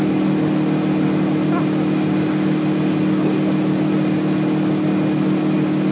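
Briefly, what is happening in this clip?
A steady low buzzing hum.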